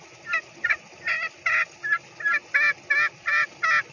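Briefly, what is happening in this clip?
Green junglefowl cock giving its rapid 'ngekek' cackle.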